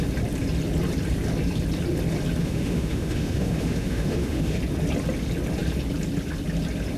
Sound effects > Objects / House appliances
dishwasher-running-close
A sound of dishwashed running from a close distance. Recorded with Zoom H6 and SGH-6 Shotgun mic capsule.